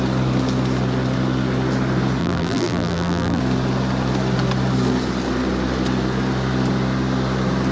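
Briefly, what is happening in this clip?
Cordless electric push lawn mower running steadily while cutting dry grass: a constant motor and blade hum with a grassy hiss over it.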